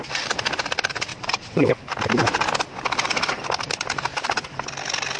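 A small hand scraping tool rasping across the wooden face of a table tennis blade, scraping it clean in a quick run of fine, short strokes.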